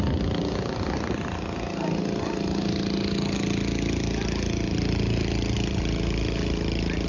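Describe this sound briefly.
Outdoor neighbourhood ambience: a steady engine hum with faint background voices.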